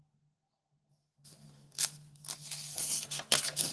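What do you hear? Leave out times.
Paper pages of a printed booklet being turned and smoothed flat by hand.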